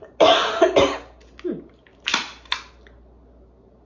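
A woman coughing into her hand: a short bout of several coughs, the two loudest within the first second, then a few shorter ones.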